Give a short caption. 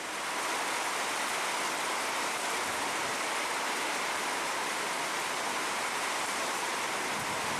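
Heavy rain pouring down, a dense steady hiss.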